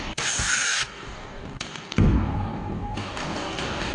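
A loud hiss lasting about half a second, set off by a sharp click, then scattered sharp taps and clicks with one dull thud about two seconds in.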